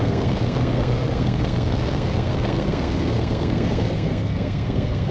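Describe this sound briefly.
Ducati ST4S's 996 cc V-twin engine running at steady road-cruising revs, recorded on the moving bike with loud wind rush over the microphone.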